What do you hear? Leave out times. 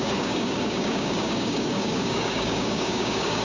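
John Deere 5405 tractor's diesel engine running steadily as the tractor drives along at road speed.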